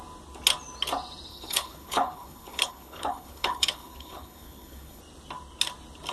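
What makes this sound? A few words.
shop press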